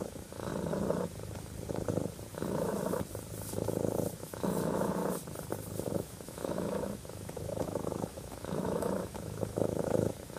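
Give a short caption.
Domestic cat purring steadily.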